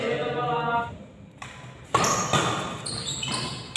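A voice calls out, then, from about two seconds in, several sharp badminton racket hits on a shuttlecock ring out with a short echo, mixed with brief squeaks of shoes on the court floor.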